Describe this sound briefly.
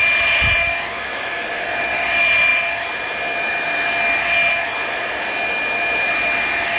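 Revlon One-Step hair dryer brush switched on at its low setting.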